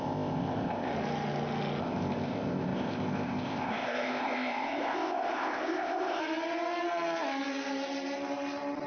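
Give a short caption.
Two drag-racing motorcycles holding their engines at steady revs on the starting line.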